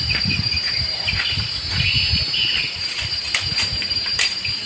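Tropical outdoor ambience: a steady high drone of insects, with a few short chirps about one and a half seconds in, over irregular low buffeting on the microphone.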